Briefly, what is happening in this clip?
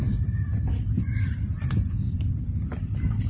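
Steady high insect drone of a flooded forest over a low steady rumble, with a few faint chirps and several sharp clicks.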